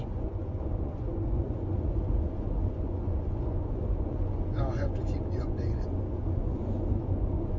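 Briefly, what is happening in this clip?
Steady road and engine rumble heard inside a moving car's cabin.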